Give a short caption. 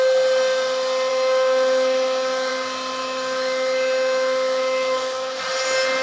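The spindle of an MK1325A CNC router is milling a wooden frame. It gives a steady high-pitched whine over the hiss of the bit cutting wood, and the loudness swells and eases a little as the cutter travels.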